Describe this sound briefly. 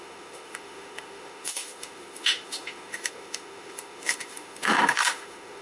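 Pliers gripping and tugging at a bumblebee capacitor's hard plastic casing and its paper-foil winding: scattered small clicks and scrapes.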